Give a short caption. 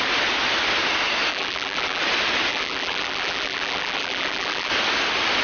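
Oxy-acetylene welding torch flame hissing steadily while it melts aluminium to fill a broken oil drain bolt hole in a motor scooter crankcase.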